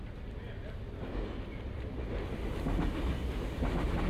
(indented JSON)
{
  "title": "Viaduktstrasse, Zürich, Schweiz - Letten-Viadukt",
  "date": "2009-12-04 14:12:00",
  "description": "Walking and pause and listening on a cold and sunny day in December on this beautiful pathway next to the railway tracks, Letten-Viadukt in Zürich 2009.",
  "latitude": "47.39",
  "longitude": "8.52",
  "altitude": "409",
  "timezone": "Europe/Zurich"
}